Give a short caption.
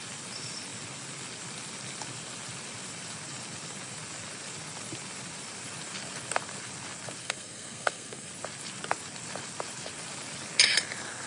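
Rain falling steadily on a tent, with scattered clinks and knocks from gear being handled.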